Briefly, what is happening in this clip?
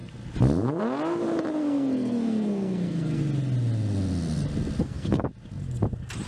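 A 2008 Nissan 350Z's V6 and a 2014 Subaru WRX's turbocharged flat-four revved in turn, one of them with its muffler deleted. Each rev climbs sharply and falls back to idle.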